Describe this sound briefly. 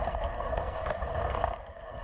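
Wind rushing over an action camera's microphone on a mountain bike riding down a dirt track, with tyre rumble and rattle on the gravel.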